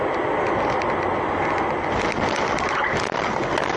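Dash-cam audio of a car crash: steady road noise inside a moving car, then from about halfway a rapid series of loud bangs and crunches.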